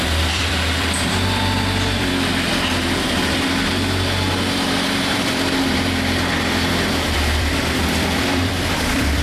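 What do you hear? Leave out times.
JCB 403 compact articulated loader's diesel engine running steadily at low speed as the machine moves along, its pitch shifting slightly now and then.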